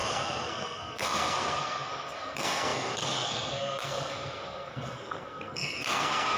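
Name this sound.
badminton racket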